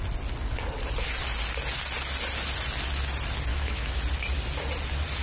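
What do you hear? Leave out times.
Chopped onions sizzling and crackling in a wide steel pan over a wood fire, with scattered light knocks.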